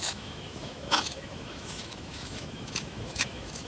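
Plastic spoon scraping and clicking in moist soil in a plastic tub. A few faint short scrapes, the sharpest about a second in.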